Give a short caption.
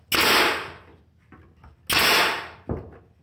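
Pneumatic nail gun firing fasteners through a thin wooden panel into a wooden box.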